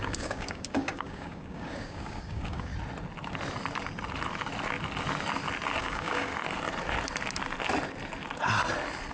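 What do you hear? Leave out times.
Bicycle tyres rolling over rough, cracked asphalt, with wind rushing over the microphone and a low hum that swells and fades.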